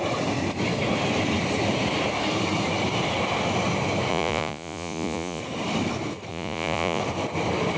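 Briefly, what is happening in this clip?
Electric multiple-unit local train passing close by at speed.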